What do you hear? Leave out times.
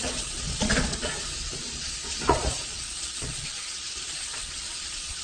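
Chopped vegetables sizzling steadily in oil and butter in a hot frying pan, with a few knocks early on from the pan and utensil.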